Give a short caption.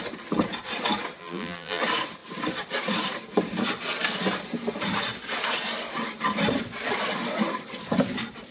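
Japanese hand plane (kanna) worked in rapid, repeated strokes across a wooden tabletop, taking fine shavings for the final smoothing of the surface. A few separate knocks come first.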